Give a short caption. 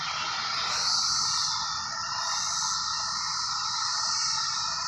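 Chorus of 17-year periodical cicadas: a steady drone held on one pitch.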